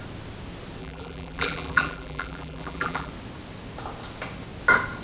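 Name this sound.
engine parts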